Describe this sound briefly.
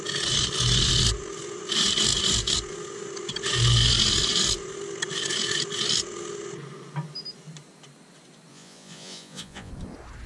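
Hand sanding of a spinning root-and-resin vase on a Nova DVR Saturn wood lathe.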